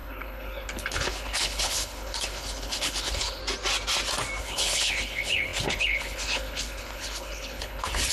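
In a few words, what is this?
paper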